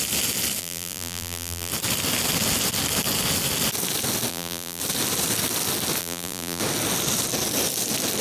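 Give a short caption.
Liver wrapped in caul fat sizzling on a hot cooking stone: a steady frying hiss full of small pops and spits as the fat renders.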